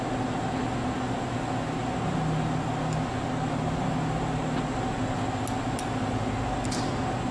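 Steady hum and hiss of a 1984 Elox-Fanuc wire EDM running with its dielectric fluid pump on. A low tone joins for about two seconds a little over one and a half seconds in, as an axis moves. A few sharp clicks from the control panel come near the end.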